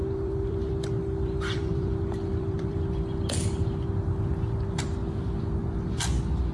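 Sharp, scattered clicks of a tomb sentinel's heels and footsteps on the stone plaza as he turns and marches. The loudest click comes a little past the middle. Under them are a steady low hum and an outdoor rumble.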